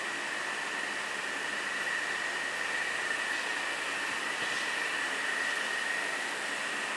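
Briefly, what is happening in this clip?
Steady hiss with a constant high-pitched whine, unchanging throughout.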